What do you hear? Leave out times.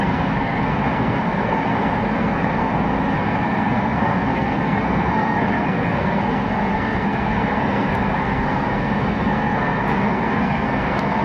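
Steady running noise inside the cabin of an E2 series Shinkansen travelling through a tunnel: an even, unbroken rumble of wheels on rail and air rushing past the car.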